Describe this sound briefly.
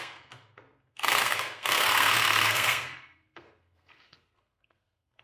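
Cordless impact wrench hammering the ball-joint stud nuts down on a steering knuckle, in two loud runs.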